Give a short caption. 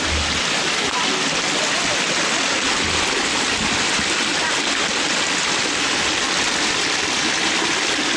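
Steady rush of a mountain stream.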